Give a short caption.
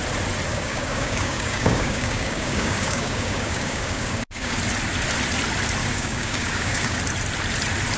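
Steady rushing and trickling water noise of an indoor swimming pool hall, with a few faint short sounds now and then.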